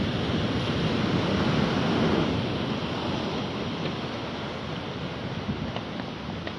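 Rushing noise of wind and waves on a stormy, flooding seafront, with wind buffeting the microphone. It swells about a second or two in and then slowly eases.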